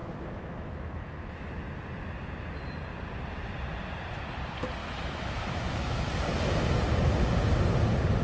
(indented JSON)
{
  "title": "Hualien City, Taiwan - at the seaside",
  "date": "2016-12-14 16:05:00",
  "description": "Waves sound, at the seaside, Distance from the waves\nZoom H2n MS+XY +Spatial Audio",
  "latitude": "23.98",
  "longitude": "121.62",
  "altitude": "9",
  "timezone": "GMT+1"
}